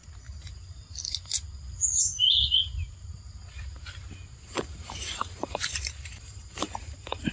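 A small bird chirps twice, about one and a half seconds in. In the second half there is a scatter of sharp ticks and rustles as macaques scamper over stone slabs and dry leaf litter.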